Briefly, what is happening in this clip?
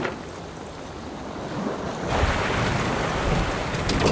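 Wind buffeting an onboard camera's microphone and water rushing along the hull of a 49er skiff sailing fast, with crackles of spray.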